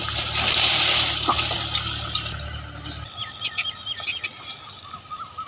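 Outdoor farm-field sound: an even hiss over a low hum for the first half, cutting off suddenly, then a few faint bird chirps.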